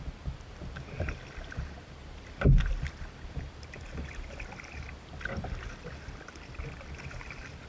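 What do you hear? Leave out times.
Sea kayak being paddled over calm water: soft paddle splashes and water lapping at the hull.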